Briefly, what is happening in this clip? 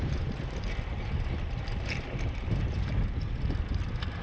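Wind buffeting the microphone of a camera riding on a moving bicycle, a steady low rumble with road noise.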